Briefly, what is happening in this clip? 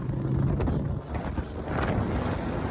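Wind rushing over the phone's microphone and tyre hiss on a rain-soaked road as the BMW 335i drives at speed.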